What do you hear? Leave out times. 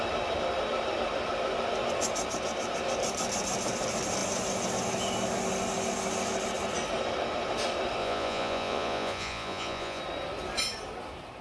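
Metal lathe turning a large iron shaft.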